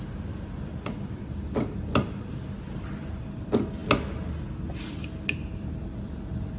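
Battery spot welder firing on a smartphone battery: two pairs of sharp snaps about two seconds apart, with a few lighter clicks after them, over a steady low hum.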